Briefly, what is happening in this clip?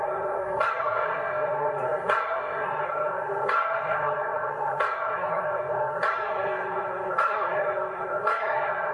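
Repeated bell-like metallic strikes, each ringing on with many overlapping tones.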